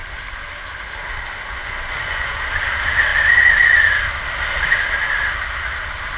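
Wind on the camera's microphone in paraglider flight: a steady low buffeting rumble with a higher rushing tone that swells to its loudest around the middle and then eases.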